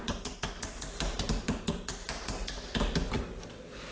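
Hands patting a slab of stoneware clay flat on a plastic cutting board: quick taps, about seven a second, stopping about three and a half seconds in.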